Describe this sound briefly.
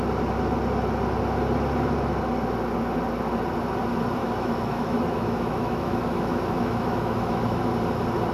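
Esqual VM-1 light sport aircraft's engine and propeller running steadily in flight, heard from inside the cockpit: an even drone with several held tones.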